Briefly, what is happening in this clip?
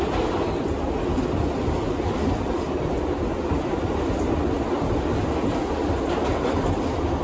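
R62A subway train running on the (1) line, heard from inside the car: a steady rumble and rattle of wheels on track with a few clicks.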